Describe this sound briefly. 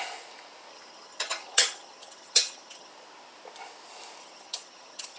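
Sharp metallic clicks and clinks of a sausage stuffer and its parts being handled on a stainless steel worktable while it is loaded with casings. The clicks are scattered and uneven.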